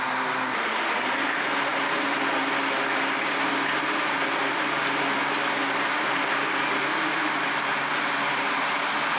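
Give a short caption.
Countertop blender motor running steadily at speed, blending a full jar of cornmeal cake batter.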